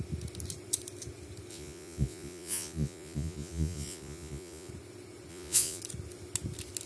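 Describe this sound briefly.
Master dial combination padlock being handled and its dial turned, giving scattered small metallic clicks and rattles amid low bumps of fingers against the lock, over a steady hum.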